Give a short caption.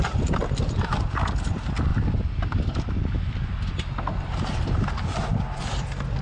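Irregular clanks and knocks of a folding metal step being set out at a truck's passenger door, over a steady low rumble.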